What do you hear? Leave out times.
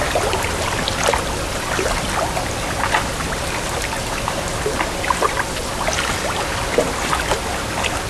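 Lake water lapping and trickling: a steady wash with many small, irregular splashes and drips.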